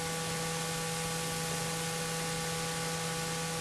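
Steady electrical hum with a faint hiss beneath it, a few constant tones and nothing else.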